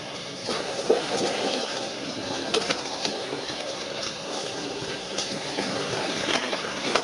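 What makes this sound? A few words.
waves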